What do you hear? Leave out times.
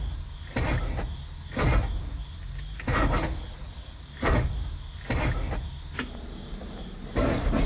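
Crickets chirping in a steady pulsing trill.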